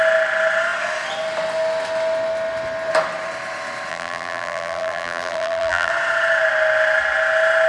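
The 12-volt electric motor of a Woodland Mills automatic bandsaw blade sharpener running with a steady whine, its tone shifting a little about half a second in and again about five and a half seconds in. One sharp click sounds about three seconds in.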